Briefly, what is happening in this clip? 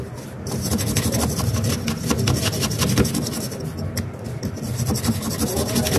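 Toothbrush bristles scrubbing the hub and blades of an old, grimy computer case fan.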